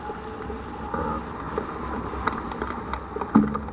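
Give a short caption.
Wind rushing over a camera mounted on a hang glider in flight.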